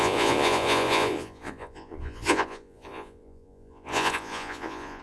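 Domestic electric sewing machine running steadily as it sews a top stitch, its motor winding down and stopping about a second in. A few sharp clicks and handling noises follow as the fabric is drawn out from under the presser foot.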